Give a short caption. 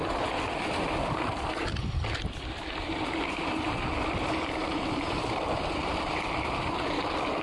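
Gios FRX mountain bike rolling fast down a loose gravel dirt road: tyres crunching over stones and the bike rattling over the bumps, with wind buffeting the microphone.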